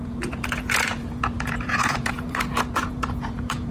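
Handling of a clear plastic cassette player and cassette: a quick irregular run of small plastic clicks and rattles, with a couple of louder rustling knocks, over a faint steady hum.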